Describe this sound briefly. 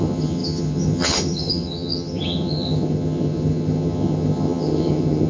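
Outdoor ambience under trees: a steady high insect whine over a low background hum, broken by sharp clicks.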